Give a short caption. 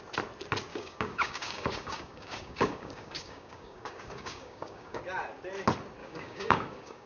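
Basketball dribbled on a concrete driveway.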